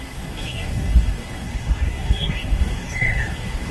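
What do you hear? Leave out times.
Gusty wind buffeting the microphone as an uneven low rumble, with a few faint high chirps.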